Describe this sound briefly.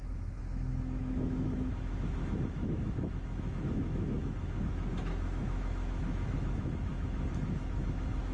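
Diesel engine of a John Deere 544G wheel loader running steadily while it holds and sets down a suspended CAT 259D track loader on a chain.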